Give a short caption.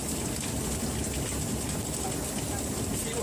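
Jet airliner's engines at takeoff thrust with the rumble of the wheels on the runway, heard from inside the cabin, growing steadily louder as the plane accelerates along its takeoff roll.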